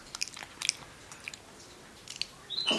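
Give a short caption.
Capuchin monkey chewing a mushy banana: faint wet smacking and clicking mouth sounds.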